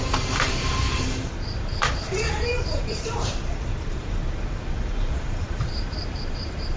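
Kitchen knife slicing through a red onion on a chopping board, with sharp knocks of the blade on the board about a half and two seconds in. Two short runs of rapid high chirps sound faintly in the background.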